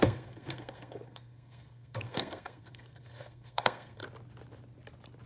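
Handling noise as metal paint tubes are rummaged through in a metal tray: three light clicks or knocks spread over a few seconds, with soft rustling between them.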